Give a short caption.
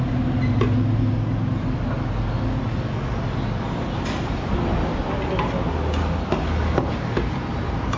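Slotted steel ladle clinking against a large steel serving tray and a small bowl as broth is ladled out, in scattered short clinks over a steady low din.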